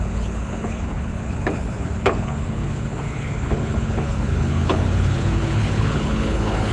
Huanhe W. Rd., Banqiao Dist., New Taipei City - Construction Sound
Riverside Park, Construction Sound
Zoom H4n +Rode NT4
New Taipei City, Taiwan, 19 January 2012